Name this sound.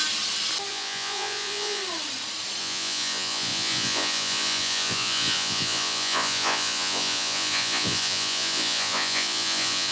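knocking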